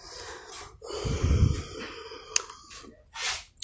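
Soft rustling noise, with a sharp click about two and a half seconds in and a short breath near the end.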